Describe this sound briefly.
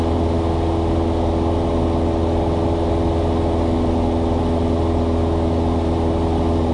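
Cessna 172's piston engine and propeller droning steadily, heard inside the cabin as a loud, even hum with a few steady tones above it.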